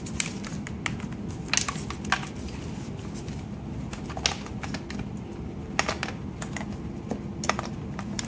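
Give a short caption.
Plastic tubing and connectors of a CRRT blood-line set being pressed by hand into the machine's tube guides and clamps: irregular sharp clicks and taps over a steady low hum.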